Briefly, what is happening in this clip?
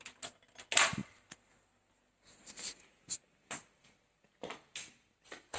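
A string of irregular, sharp clicks and taps close to the microphone.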